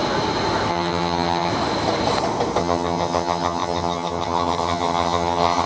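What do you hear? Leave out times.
Airliner jet engines at taxi power.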